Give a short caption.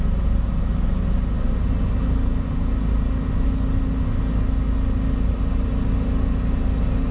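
Volvo EC220 excavator's diesel engine running at a steady speed, heard from inside the cab.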